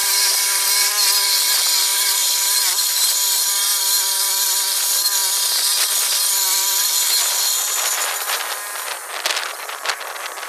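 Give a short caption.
Gas-powered walk-behind stump grinder running at full speed, its cutter wheel chewing into a tree stump with a steady high whine. The pitch sags briefly now and then as the cutter bites.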